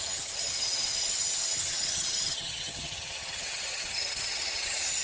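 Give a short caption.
Angle grinder with a thick grinding wheel running at full speed while an axe blade is ground against the wheel: a loud, steady high whine with grinding hiss, starting suddenly at the outset.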